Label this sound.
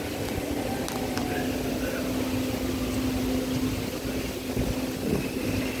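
wind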